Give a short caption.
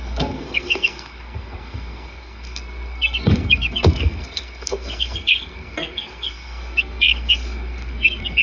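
Baby chicks peeping.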